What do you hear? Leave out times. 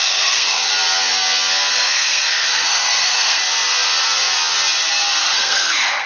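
Circular saw cutting laminate flooring.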